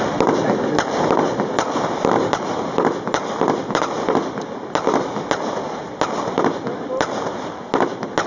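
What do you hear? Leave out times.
A consumer fireworks cake, Lesli Vuurwerk's "Tatoo!", firing shot after shot.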